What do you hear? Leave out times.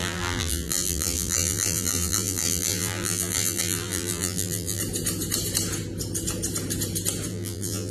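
Grooming scissors snipping quickly and quietly through a dog's facial hair, in runs of rapid cuts broken by short pauses.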